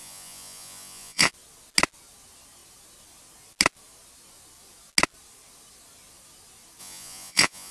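Five sharp computer mouse clicks, irregularly spaced, each a press followed at once by a softer release, against near silence.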